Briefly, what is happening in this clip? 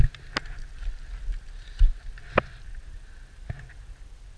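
Ice axes and crampons biting into a steep snow-covered ice face: a handful of sharp crunching strikes.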